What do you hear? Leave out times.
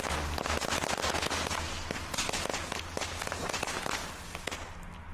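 Two strings of mini firecrackers going off together.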